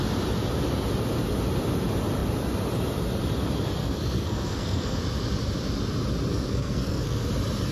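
Hot-air balloon's propane burner firing in one loud, steady blast.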